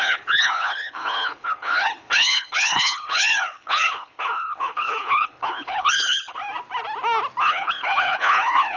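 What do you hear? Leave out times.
Shih Tzu puppies whining and squealing.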